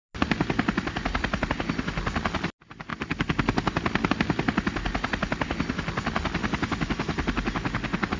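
Helicopter rotor blades chopping in a fast, even rhythm. The sound cuts out for about half a second just after the start, drops out briefly about two and a half seconds in, then fades back up and runs steadily.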